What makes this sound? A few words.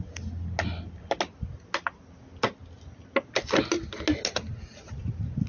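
clicks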